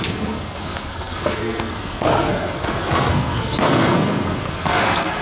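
Aikido breakfalls: bodies thudding and slapping onto the training mats as partners are thrown and pinned. The first two seconds are quiet, then four thuds follow in the second half, the loudest about four seconds in, each trailing an echo.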